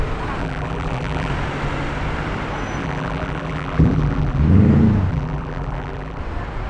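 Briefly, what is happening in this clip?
City street traffic: several cars accelerating past, each a low engine surge that rises and fades.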